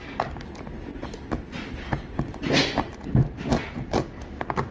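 Kitchen knife prying and cutting into a durian's tough, spiky husk: scattered cracks and knocks with a couple of brief tearing rasps, and one louder thump a little past halfway.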